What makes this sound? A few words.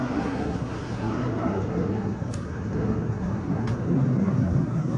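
machine drone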